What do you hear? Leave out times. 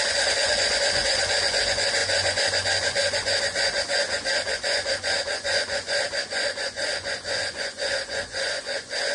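Modified Jensen 20G model steam engine running on steam from a 4-inch MSM copper boiler.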